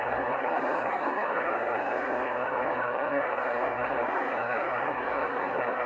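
Steady hiss of static from a shortwave receiver's speaker, tuned to CB channel 38 (27.385 MHz) in lower sideband, with no voice coming through the noise.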